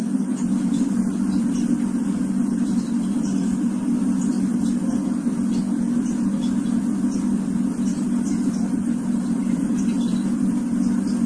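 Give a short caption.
A steady low hum, even and unbroken, with no rhythm of breathing or snoring standing out.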